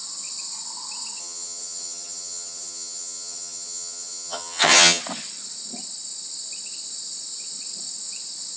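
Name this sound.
arrow impact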